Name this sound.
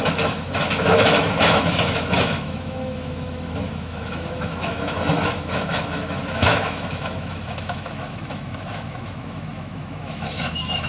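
excavator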